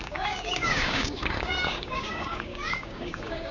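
Children's voices: overlapping chatter and high calls, with a louder shout a little after one second.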